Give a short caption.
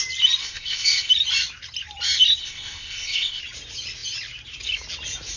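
Budgerigar chicks begging with rapid, high-pitched chirps and squawks while a parent budgie feeds them.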